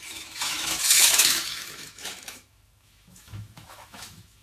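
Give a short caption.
Toy cars rolling fast down a segmented plastic track ramp, a rattling clatter that swells and fades with each run, about four runs, the first the longest and loudest, with a few separate clacks between.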